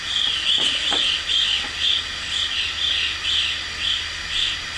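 A cricket chirps steadily, about two short high chirps a second. A couple of light clicks come about a second in as the French press lid and plunger are set in place.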